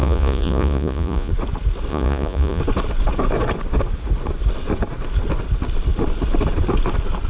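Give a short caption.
Mountain bike riding over a rocky dirt singletrack: tyres rolling over dirt and stones with many small knocks and rattles from the bike, over a steady low rumble of wind on the microphone.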